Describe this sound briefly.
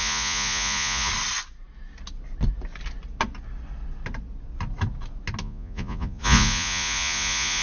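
Cordless power driver whirring in three long steady runs.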